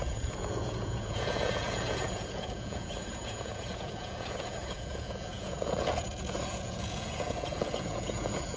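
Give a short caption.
RC rock crawler's electric motor and geared drivetrain whirring as it crawls over rock, with the tyres scraping and knocking on the stone.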